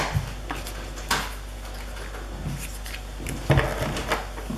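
Red adhesive tape runner and cardstock handled on a wooden tabletop: a few sharp knocks and taps as the dispenser is pressed onto the card and set down, with light scraping of paper between them.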